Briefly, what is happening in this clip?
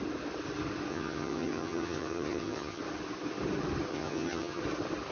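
A steady mechanical hum and hiss with an unchanging low tone, broken by a couple of faint ticks.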